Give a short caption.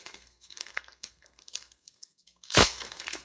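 Plastic trading-card pack wrappers being torn open and crinkled by hand, in irregular bursts with short pauses and a few sharp clicks.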